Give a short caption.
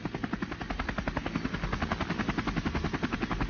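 Helicopter rotor chopping: a loud, rapid, even beat that holds steady throughout.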